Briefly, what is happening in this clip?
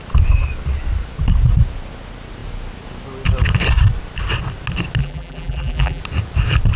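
Handling noise picked up by a camera mounted on a model seaplane: irregular knocks, bumps and scrapes as the plane is handled against wooden dock boards.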